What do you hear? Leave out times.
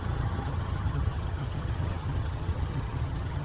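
Semi-truck diesel engines idling steadily, a continuous low hum with no change in speed.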